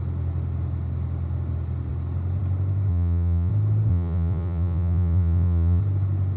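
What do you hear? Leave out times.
Car engine idling at crawling speed.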